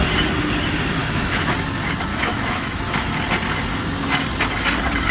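XDA40 articulated dump truck running with its bed raised in the tipping position. The engine noise is steady, with scattered knocks and clatter throughout.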